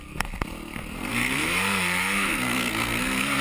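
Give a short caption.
Yamaha dirt bike engine revving up and down over and over as the rider accelerates, shifts and rolls off the throttle, heard from the rider's helmet camera with wind rushing over it.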